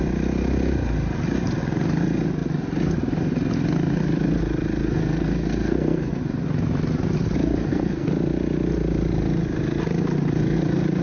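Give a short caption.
Dirt bike engine running steadily under throttle while riding.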